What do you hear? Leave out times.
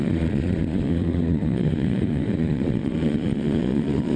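Finwing Penguin RC plane's electric motor and pusher propeller running in flight, heard from the camera mounted on the airframe, mixed with heavy wind rush over the microphone. A faint motor whine shifts in pitch now and then as the throttle changes.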